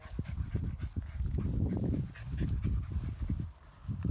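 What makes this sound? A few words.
puppy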